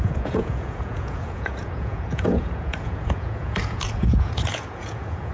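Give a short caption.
Hatchet splitting wood on a log stump.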